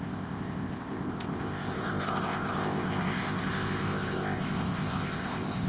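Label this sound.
traffic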